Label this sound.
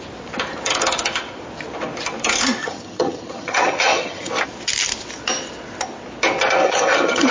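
ratchet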